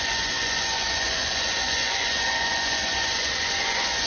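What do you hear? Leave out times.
Handheld hair dryer running steadily: a rush of blown air with a high, steady motor whine.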